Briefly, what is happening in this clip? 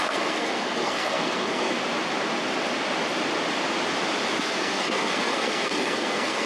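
Steady outdoor rushing noise.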